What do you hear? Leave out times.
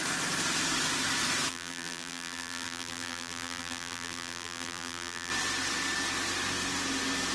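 1983 Hoover Ranger U4274 upright vacuum cleaner running steadily while it is pushed over carpet: a motor hum with a thin high whine over a hiss of airflow.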